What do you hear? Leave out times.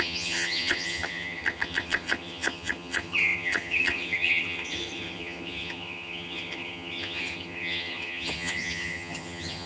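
Steel cleaver chopping red onion on a wooden board.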